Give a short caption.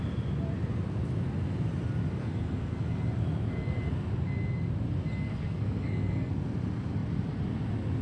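Steady road traffic of motor scooters and cars passing close by, a continuous low engine rumble.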